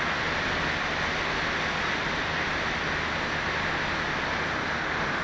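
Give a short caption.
Steady rushing airflow over a glider's onboard camera in flight, with a faint low hum underneath.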